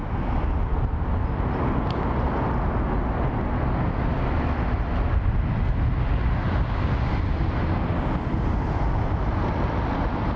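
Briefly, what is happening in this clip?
Steady road traffic: cars and heavy articulated lorries passing close by, the lorries' diesel engines running.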